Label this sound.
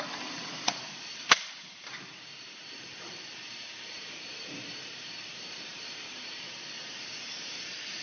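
pneumatic loader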